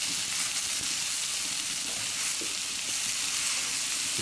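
Duroc pork fillet and leek skewers sizzling steadily on a hot steel fire plate (plancha).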